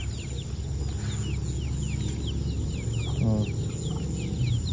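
Chickens, with a steady stream of short, falling high cheeps of the kind young chicks make, several a second and overlapping. There is a brief lower call about three and a half seconds in.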